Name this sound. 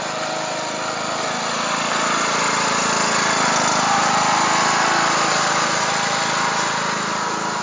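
riding mower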